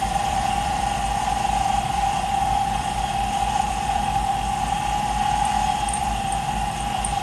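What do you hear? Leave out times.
Smithy 1220 LTD combination mill-lathe running, its spindle turning a 3/16-inch end mill that is being fed slowly along a cut in a metal plate, with a steady whine over the motor hum.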